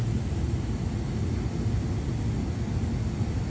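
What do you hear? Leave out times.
Airliner cabin noise during the descent to land: a steady low rumble of the engines and rushing air, heard from inside the passenger cabin.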